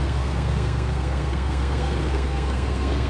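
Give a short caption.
Caterpillar 120 motor grader's diesel engine running steadily with a strong low drone, as its blade spreads and levels gravel aggregate, with the grinding of stones under the blade.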